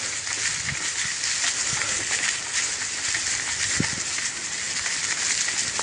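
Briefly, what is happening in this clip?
Bicycle tyres rolling over dry fallen leaves on a dirt trail: a steady crackling rustle full of small clicks.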